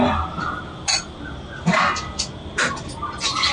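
Three faint, sharp clicks or taps about a second apart, then a few softer small sounds near the end.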